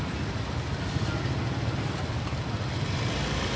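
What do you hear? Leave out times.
Steady street traffic noise: a continuous low rumble of passing motor vehicles.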